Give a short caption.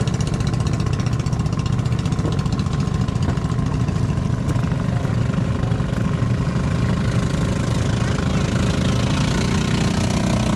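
Motorised outrigger boat (bangka) engine running steadily under load while towing a bamboo raft.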